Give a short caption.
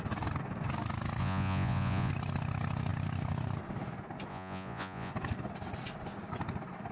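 One-bag concrete mixer running steadily.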